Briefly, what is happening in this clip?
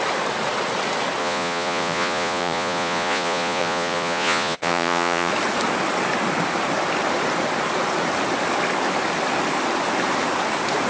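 A fast-flowing river rushing steadily over rapids.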